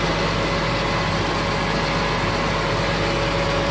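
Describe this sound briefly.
Tow truck's engine idling steadily, with a steady whine over the engine note.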